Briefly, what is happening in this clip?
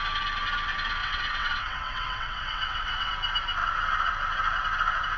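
Diesel prime-mover sound from the MRC sound decoder of an HO-scale Walthers Proto 2000 PA/PB model locomotive, played through its small onboard speaker, running steadily.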